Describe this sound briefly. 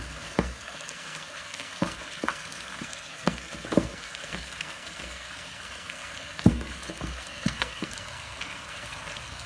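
Steady trickle of water from the swimming pool, with scattered sharp knocks and bumps of a kitten moving about inside and against a cardboard box.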